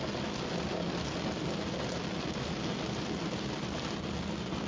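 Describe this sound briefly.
Heavy rain falling steadily on a car.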